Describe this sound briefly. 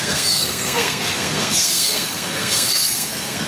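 Covered hopper cars of a freight train rolling past: a steady rumble and clatter of steel wheels on rail, with short high wheel squeals.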